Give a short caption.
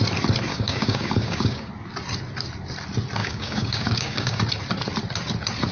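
Wire balloon whisk beating thick cake batter in a stainless steel bowl, the wires clicking and scraping against the metal in a quick, uneven rhythm.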